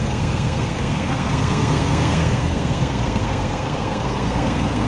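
Slow road traffic passing close by: a car rolls past, then a heavy truck comes up, its engine running with a steady low hum.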